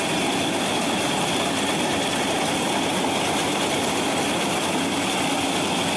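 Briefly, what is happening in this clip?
Yanmar AW82V rice combine harvester's diesel engine and threshing gear running steadily under load while it cuts and threshes rice. The drone stays even, with a faint steady high whine over it.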